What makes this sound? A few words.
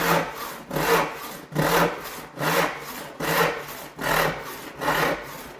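hand saw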